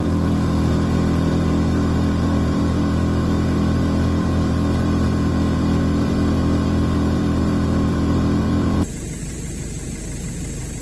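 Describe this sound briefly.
Hangkai 6.5 hp four-stroke outboard running steadily under way, heard from aboard close to the motor.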